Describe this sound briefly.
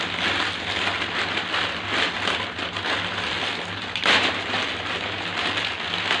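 Plastic snack-packet strips crinkling and rustling as they are handled and pulled out.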